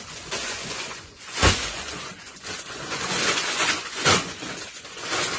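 Plastic bags and snack packaging rustling and crinkling as items are pulled out of a bag and handled, with a thump a little under one and a half seconds in and another knock past the middle.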